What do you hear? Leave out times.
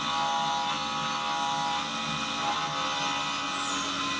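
Syil X7 CNC milling machine cutting a metal block under flood coolant: a steady spindle whine made of several tones over coolant hiss.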